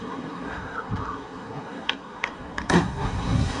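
Wind and sea noise, then about three seconds in a cliff diver hitting the sea: one sharp splash heard from high above on the clifftop.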